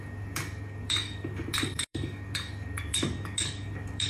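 A small bowl knocked against the mouth of a blender jar to empty onion powder into it: a series of sharp clinks and taps, about eight spread irregularly through the few seconds. The sound cuts out completely for an instant about halfway.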